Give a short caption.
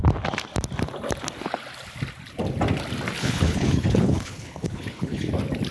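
Wind buffeting the microphone in gusts over choppy water splashing and lapping.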